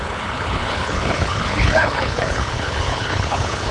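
Honda Grazia scooter riding along a road: a steady rush of wind and road noise over a low engine rumble.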